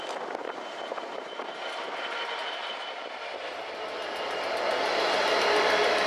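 A pair of Class 67 diesel locomotives (EMD two-stroke V12 engines) running light past, with rail noise at first. The engine hum and a steady whine grow louder in the second half as the locomotives come close.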